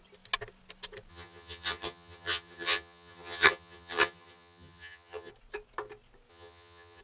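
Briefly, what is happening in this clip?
Socket ratchet clicking in short, irregular runs as the screws of a motorcycle fuel pump's mounting plate are tightened into the tank, with scattered sharp metal clicks between, over a faint steady hum.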